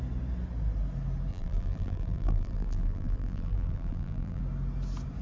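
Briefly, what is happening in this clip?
Ford Ranger pickup driving along, heard from inside the cab: a steady low engine and road rumble.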